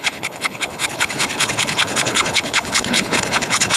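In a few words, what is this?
knife scraping wood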